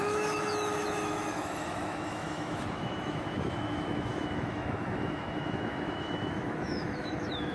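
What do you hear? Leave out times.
Electric ducted fans of a Dynam Turbojet 550 RC model jet whining in flight overhead, over a wide rush of wind noise.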